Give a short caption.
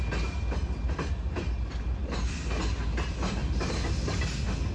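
Freight train's hopper and tank cars rolling past, steel wheels clacking irregularly over rail joints above a deep steady rumble.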